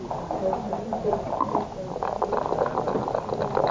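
Backgammon dice rattling in a dice cup: a quick, uneven run of small clicks, densest in the second half, over a low murmur of voices.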